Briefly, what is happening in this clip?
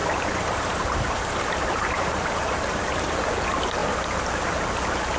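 Steady rushing outdoor noise, like running water or wind, with a few faint ticks.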